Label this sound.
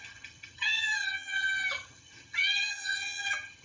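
cat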